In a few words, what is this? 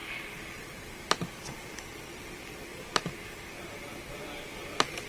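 mouse click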